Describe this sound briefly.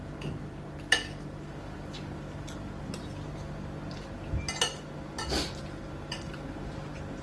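Metal spoons and forks clinking and scraping against ceramic dinner plates as two people eat, in scattered single clicks with a faint steady hum behind.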